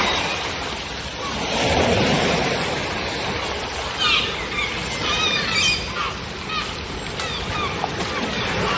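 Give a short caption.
Sea waves breaking on a pebble beach, the surf swelling and washing back in six surges.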